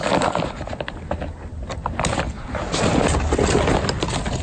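Rustling and crinkling of a lightweight backpack's fabric as it is handled and lifted, with scattered light clicks and one sharper click about two seconds in.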